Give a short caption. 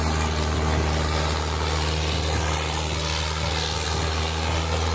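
Tractor diesel engine running hard and steadily under load, pulling a disc plough through the soil.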